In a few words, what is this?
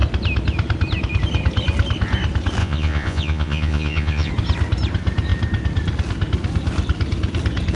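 birds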